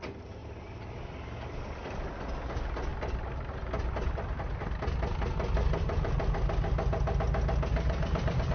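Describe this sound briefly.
A tractor engine running.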